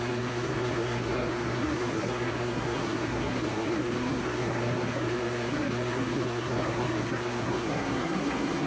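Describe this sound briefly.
Steady mechanical hum with an even hiss, like a fan or air-handling unit running.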